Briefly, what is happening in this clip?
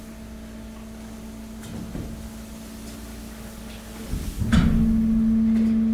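Hydraulic waste press at work. A few knocks come early.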